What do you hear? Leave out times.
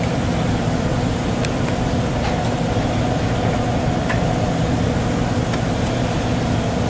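Steady low mechanical hum with a couple of faint light clicks.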